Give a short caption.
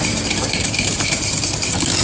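Wire whisk stirring thick chocolate custard in a small stainless-steel saucepan, its wires scraping and clicking against the pan in many quick strokes. The custard has thickened and is almost ready.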